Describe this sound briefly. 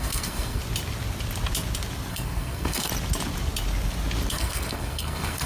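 Bicycle rattling and clicking irregularly as it rides over a bumpy dirt trail, over a low steady rumble.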